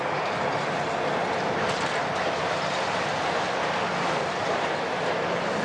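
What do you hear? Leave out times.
Cat 352 hydraulic excavator working, its 12.5-litre Cat C13 diesel engine running steadily under load with a constant droning tone, and a few faint clanks from the machine.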